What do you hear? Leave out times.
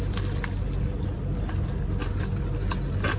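Close-up chewing of a crispy, breaded bite of food, with scattered small crunches, over a steady low hum of the car cabin.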